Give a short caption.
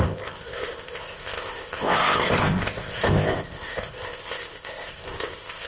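Hot melted-sugar syrup sizzling and bubbling as a lump of butter melts into it, while a silicone spatula stirs and scrapes the pot. A few sharp knocks of the utensils against the pot.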